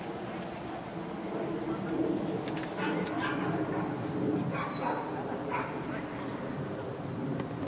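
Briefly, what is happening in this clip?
A dog barking several times over people talking in the background.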